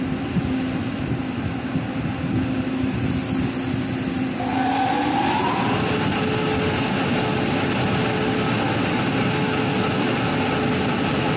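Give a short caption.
Taiwan Railway E1000-series push-pull electric power car starting off from a station: a steady hum.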